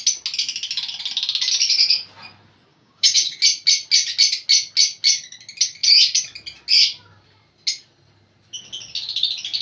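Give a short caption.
Lovebirds calling.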